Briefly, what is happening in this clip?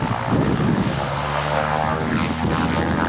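Single-engine floatplane's piston engine and propeller on its takeoff run across the water.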